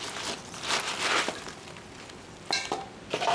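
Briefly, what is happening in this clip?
Wet, salted green onions rustling in a series of soft swishes as gloved hands gather and lift them in a stainless steel bowl.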